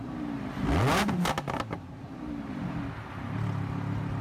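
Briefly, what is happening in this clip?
Lamborghini Huracán LP610-4's V10 exhaust, heard from behind the quad tailpipes: idling.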